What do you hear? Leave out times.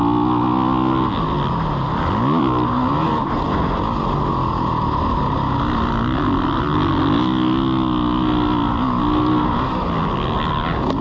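Motocross dirt bike engine revving hard and dropping back again and again as the bike accelerates and slows around the track, over a constant rush of noise.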